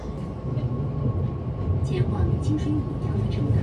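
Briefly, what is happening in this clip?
Cabin running noise of a Keihan limited express train.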